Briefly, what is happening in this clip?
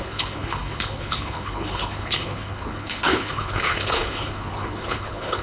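Close-up wet eating sounds: a string of short, irregular smacks and squelches from chewing and from fingers tearing apart a sauce-braised octopus, over a faint steady hum.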